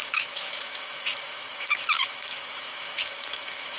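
Small pneumatic scooter tyre being worked off its wheel rim by hand and with a screwdriver: a few short rubbery squeaks and scrapes, the loudest about two seconds in.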